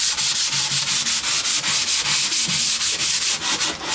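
Hand sanding: sandpaper on a flat block rubbed quickly back and forth over dried filler on a wooden subwoofer box to level it. It makes a rhythmic scratchy hiss of about five strokes a second.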